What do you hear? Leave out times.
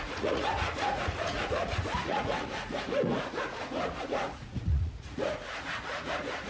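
A wall being scrubbed by hand, a continuous run of quick, rhythmic rubbing strokes.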